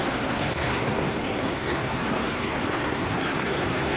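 Steady rushing of shallow stream water, with a few faint splashes from feet wading through it.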